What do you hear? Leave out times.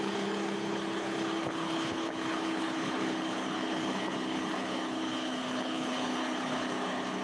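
In-cab sound of a 6V53 Detroit Diesel two-stroke V6 in a 1972 Dodge AT4-760 prime mover, running steadily under way at road speed. Its note shifts a little now and then, over road and wind noise.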